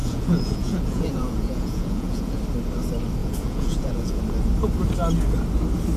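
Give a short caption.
City bus engine idling with a steady low rumble, heard from inside the cabin, with voices talking in the background.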